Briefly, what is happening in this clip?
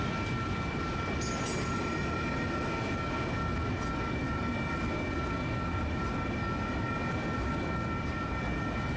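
Double-stack container well cars of a freight train rolling past close by, a steady rumble of wheels on rail with a few brief clatters. A steady high whine sits over the rolling noise.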